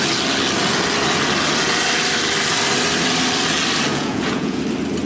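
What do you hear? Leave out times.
Several small cars' engines revving together in a demolition derby, their pitch rising and falling again and again over a constant loud din.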